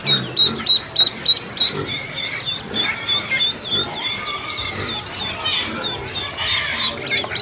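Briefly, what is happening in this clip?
A brood of ducklings peeping without pause, many short, high, downward-falling chirps overlapping one another.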